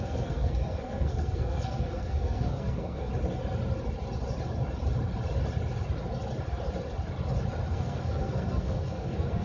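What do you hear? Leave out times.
350 kW industrial wood-pellet burner firing into open air: a steady, heavy low rumble of the flame over the drone of its combustion air fan.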